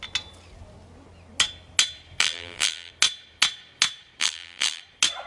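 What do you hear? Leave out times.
Hammer driving a nail into a wooden fence post: a couple of light taps.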